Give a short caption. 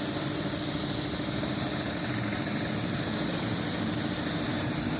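Compressed-air paint spray gun hissing over the steady hum of its air compressor running.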